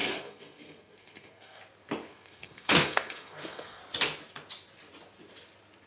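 Drywall being broken out by hand: gypsum board cracking and crunching as pieces snap off and the paper facing tears, with crumbs falling. A handful of sharp cracks, the loudest about halfway through.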